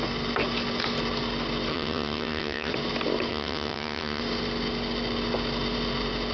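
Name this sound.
kitten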